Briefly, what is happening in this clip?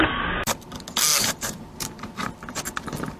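Irregular clattering of a Stihl 029 chainsaw being handled during disassembly: its plastic housing and wrap handle knock, rattle and scrape against each other and the bench as the handle is worked off.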